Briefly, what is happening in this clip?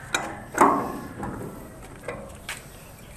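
Wrench working a nut onto a bolt on a concrete mixer drum: irregular metal clicks and clinks.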